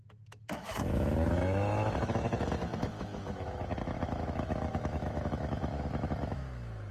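A quick series of clicks at the outboard motor's sticking starter. Then the outboard suddenly fires and runs at a high rev, having started unexpectedly while in gear. Near the end it winds down, falling in pitch.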